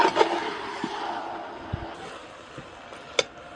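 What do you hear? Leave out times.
Raw mutton pieces frying in hot oil in an aluminium pressure cooker, being browned: a steady sizzle with a metal spatula scraping and clinking against the pot as it stirs.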